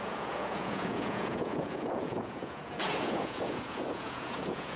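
Road traffic crossing a level crossing: trucks and cars running past and rumbling over the rails. The sound changes abruptly about three seconds in.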